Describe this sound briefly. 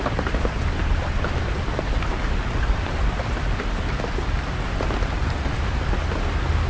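Heavy rain falling on a canvas tent, the drops ticking on the fabric, over a deep rumble of distant thunder that swells and fades a few times.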